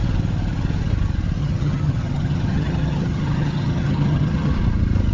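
Motorcycle engine running steadily, heard on board from just behind the rider, with a continuous low rumble and noise while riding over a rough dirt track.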